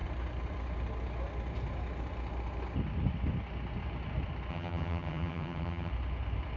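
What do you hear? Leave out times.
Aerial ladder truck's diesel engine running with a steady low drone.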